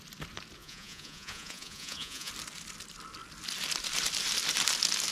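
Freshly lifted yabby net, dripping and full of live yabbies: faint scattered clicks, turning into a denser, louder crackling about two-thirds of the way in.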